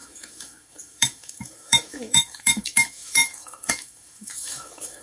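Metal spoon clinking and scraping against the curry tray while eating, about seven sharp ringing clinks over a few seconds, with faint chewing between.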